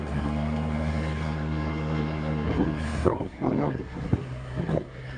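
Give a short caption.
A boat engine running steadily, a low hum made of several held tones.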